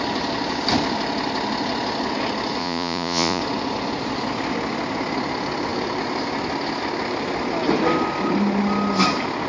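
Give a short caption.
A fire engine's diesel engine runs steadily, swelling as the truck pulls up.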